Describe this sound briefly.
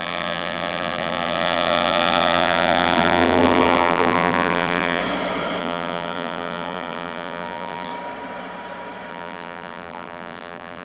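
A road vehicle driving past.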